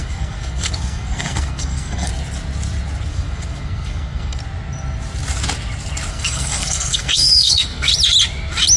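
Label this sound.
monkey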